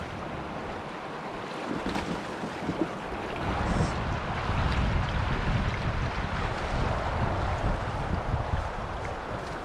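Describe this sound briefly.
Fast shallow river water rushing around a canoe.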